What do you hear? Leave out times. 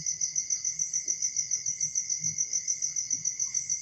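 A cricket chirping steadily in rapid, even pulses, with faint scratches of a marker drawing on a whiteboard.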